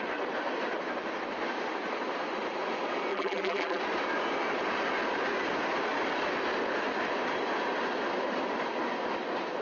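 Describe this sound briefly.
Freight train of open-top hoppers, tank cars and covered hoppers rolling past close by: steel wheels clattering over the rail joints and the cars rattling.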